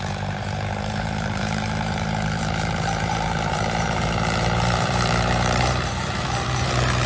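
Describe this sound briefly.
Small electric motor and gearing of a homemade toy tractor running steadily under load as it pulls a trolley of stones.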